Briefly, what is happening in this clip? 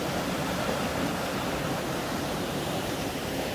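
Shallow mountain stream flowing over rocks, a steady rush of water.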